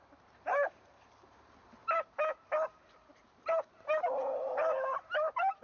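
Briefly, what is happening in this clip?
A pack of beagles giving tongue on a rabbit's scent line: short chop barks and a few longer bawling bays from several hounds.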